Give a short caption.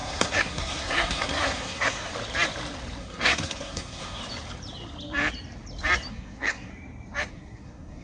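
A duck quacking over and over, with splashing, as a mute swan attacks it.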